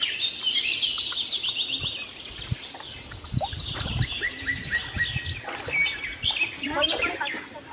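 Birds chirping and calling throughout, with a fast, high trill about three to four seconds in. Low thuds and sloshing come from wading in shallow pond water.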